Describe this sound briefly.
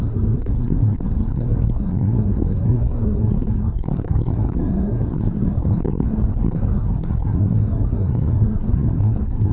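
Steady low rumble of road and engine noise heard inside the cabin of a passenger van driving along a highway.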